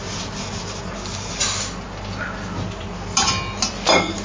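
Dry batter ingredients being tipped from small stainless-steel bowls into a large stainless-steel mixing bowl: a soft pouring hiss a little before two seconds in, then a few light metal clinks of bowl against bowl near the end.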